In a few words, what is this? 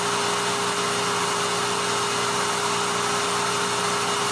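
vacuum cleaner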